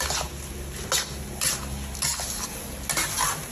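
Kitchen utensils clicking and scraping against cookware, a sharp knock about twice a second at uneven spacing, over a low steady hum.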